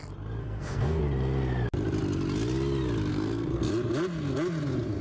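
Kawasaki Ninja H2's supercharged inline-four engine revved up and down repeatedly through a homemade tin-can exhaust, the pitch rising and falling in several quick swoops.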